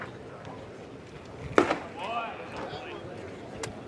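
A pitched baseball smacking into the catcher's mitt: one sharp, loud pop a little under two seconds in. A short voice call follows, and there is a faint click near the end.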